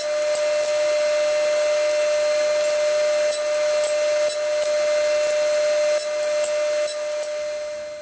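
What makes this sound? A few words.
table saw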